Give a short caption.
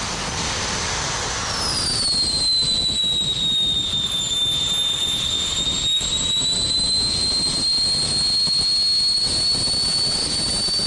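Jet car's turbine engine heard from inside the cabin: a loud high whine over a steady rush.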